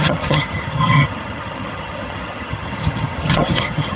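A large cleaver-style knife cutting through an orange's peel and knocking on a wooden cutting board: two sharp knocks close together near the start and a louder one near the end, with a short squeak about a second in.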